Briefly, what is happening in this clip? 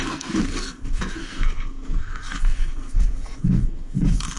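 Irregular small scrapes, rubs and clicks of hand-held tools working a carburetor jet and a fine drill bit at the bench, with a faint steady hum underneath.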